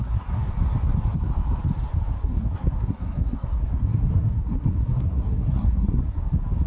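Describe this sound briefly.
Cabin noise of a city bus driving: a steady low rumble of engine and tyres on the road, with a faint whine that swells and fades a couple of times.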